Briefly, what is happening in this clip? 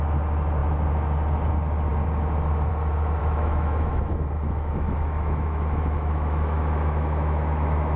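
A Case IH Magnum tractor's diesel engine runs steadily while driving a John Deere 7721 pull-type combine harvesting wheat, together with the combine's threshing machinery. The result is a steady, loud low drone.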